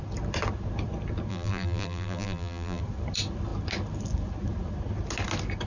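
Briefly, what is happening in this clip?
Close-up biting and chewing of a soft cream-filled donut.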